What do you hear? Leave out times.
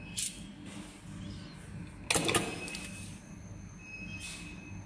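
Catheter tip forming machine running with a steady low hum.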